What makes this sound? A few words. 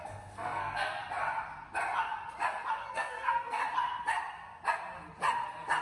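dog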